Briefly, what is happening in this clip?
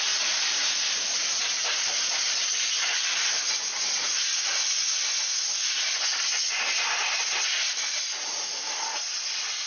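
Hand-held spray gun on a hose hissing steadily as it is played over a truck engine being cleaned.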